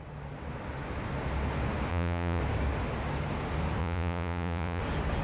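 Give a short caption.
Traffic in a road tunnel.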